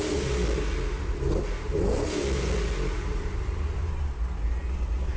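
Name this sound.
car engine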